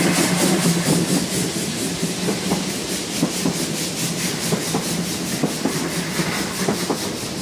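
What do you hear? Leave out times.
750 mm gauge DR class 99.77–79 steam tank locomotive 99 1789-9 passing close by.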